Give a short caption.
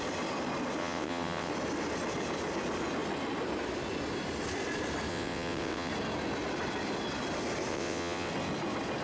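Freight cars of a passing train rolling by close: a steady, loud noise of steel wheels on the rails.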